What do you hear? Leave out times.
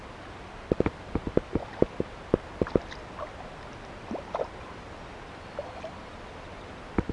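Quick light taps and knocks from a small bass and its lure being handled aboard a kayak.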